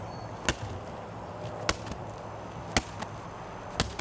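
A heavy medicine ball slammed down onto concrete, three or four sharp thuds about a second apart, each repeat of the overhead-throw exercise.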